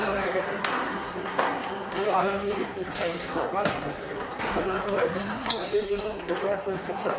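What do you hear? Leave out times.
Table tennis balls clicking off paddles and tables, irregular hits and bounces from the rally and from other tables in the hall, some with a short high ping. A hall full of voices chatters underneath.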